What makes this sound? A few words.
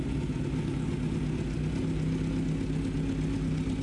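motorcycle engine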